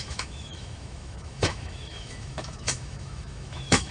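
Manual clamshell post-hole digger jabbed into the soil, its blades striking with sharp thuds about a second apart, the last the loudest, as they hit a tree root in the hole.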